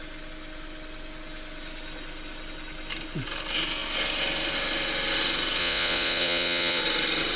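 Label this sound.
wood lathe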